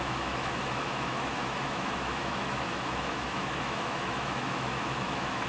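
Steady room background noise: an even hiss over a low hum, with no distinct events.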